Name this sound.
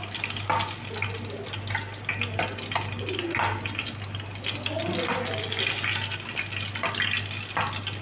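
frying oil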